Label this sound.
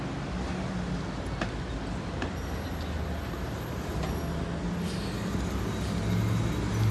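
bus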